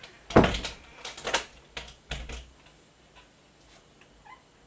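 A few knocks and thumps, most of them in the first two and a half seconds.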